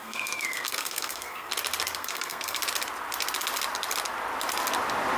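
Rapid crinkling clicks from a plastic packet of grated cheese being handled and shaken out. A short falling bird chirp comes near the start, and a hiss grows louder near the end.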